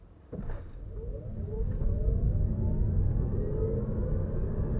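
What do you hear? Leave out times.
Kia e-Soul electric car heard from inside the cabin, accelerating flat out from standstill to its 176 km/h top speed.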